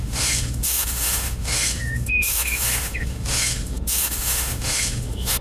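A tiny toy shovel scraping and scooping into a pile of dark granules and tipping them into a small metal bowl: short gritty scrapes, roughly two a second.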